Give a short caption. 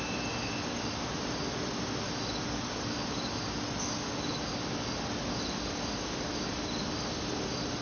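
Crickets trilling in a steady, unbroken high-pitched chorus.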